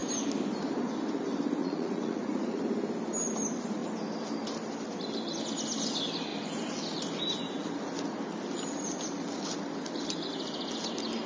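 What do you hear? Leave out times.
Small songbirds singing short, repeated chirping phrases over a steady low background hum.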